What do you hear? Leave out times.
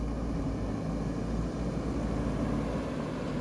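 JCB 3DX Super backhoe loader's diesel engine running steadily while it levels earth.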